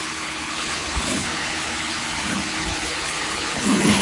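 Steady low background rumble of room tone, with a faint knock about a second in and another near three seconds.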